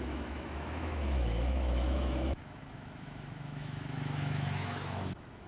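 Road traffic: truck and motorcycle engines running in a slow-moving queue, with a deep rumble. The sound changes suddenly about halfway through to a second stretch of traffic where an engine note grows louder, then it drops off sharply near the end.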